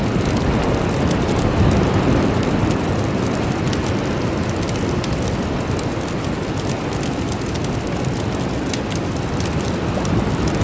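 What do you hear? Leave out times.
Steady rushing noise with faint scattered ticks on top, a rain-like ambient bed.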